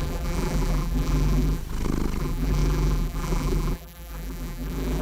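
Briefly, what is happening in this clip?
Domestic cat purring close to the microphone, a continuous low rumble that pulses in an even in-and-out rhythm.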